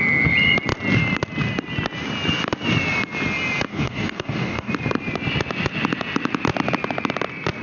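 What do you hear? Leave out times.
Aerial fireworks going off in quick succession: sharp bangs from bursting shells.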